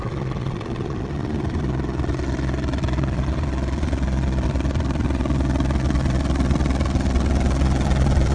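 Helicopter flying in low toward the listener: a fast, steady rotor beat over the engine, slowly growing louder as it nears.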